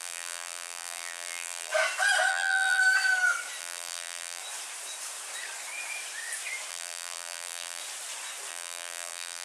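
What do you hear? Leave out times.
Steady heavy rain.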